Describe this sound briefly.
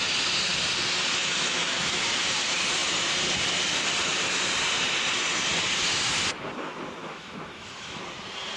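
Steam locomotive No. 90, a small tank engine, hissing loudly with escaping steam as it moves slowly forward.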